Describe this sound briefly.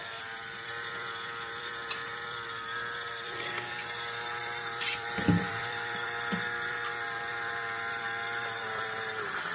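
Small electric pump, converted from a disinfectant spray gun, running steadily as it sucks brake fluid from a caliper bleed screw into a bottle.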